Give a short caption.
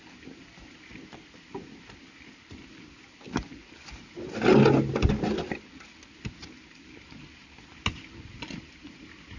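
Hand digging in wet clay soil.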